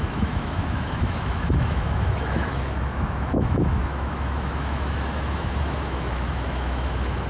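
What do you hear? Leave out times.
A steady low rumble of vehicle noise, with a few knocks and bumps.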